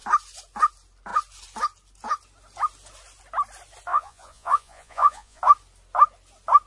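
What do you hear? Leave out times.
White-breasted waterhen calling.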